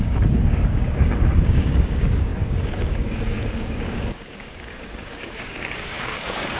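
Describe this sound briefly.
Wind buffeting the handlebar camera's microphone, with mountain bike tyres rattling over a gravel road on a descent.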